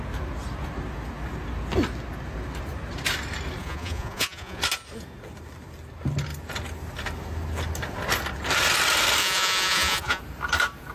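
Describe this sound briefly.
Tire-shop work sounds: scattered metal clicks and knocks.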